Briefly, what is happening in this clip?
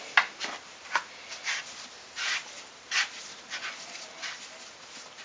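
Hands pulling off and squeezing sticky bread dough in a plastic bowl and patting it into balls on a floured wooden board: irregular soft squelches, slaps and taps, a few of them heavier.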